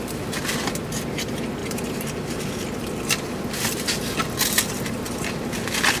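People chewing and handling fried food, with scattered crunches and rustles, more of them in the second half, over a steady low hum inside a car.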